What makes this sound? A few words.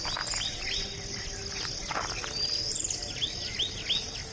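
birds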